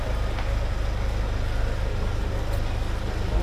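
Steady low rumble with people talking nearby on the street.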